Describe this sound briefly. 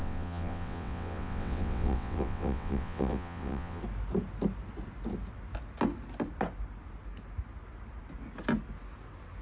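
Scattered small clicks and taps of a screwdriver and loose screws in the plastic housing of a cordless lawnmower as the screws are taken out and lifted with a magnet.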